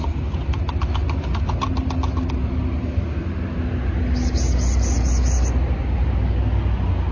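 Steady low outdoor rumble, with a quick run of light ticks about half a second in and a brief high hiss in the middle.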